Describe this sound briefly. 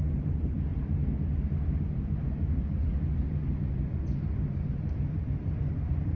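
Steady low rumble on the open deck of the coastal ship MS Lofoten under way: wind buffeting the microphone over the even drone of the ship's machinery.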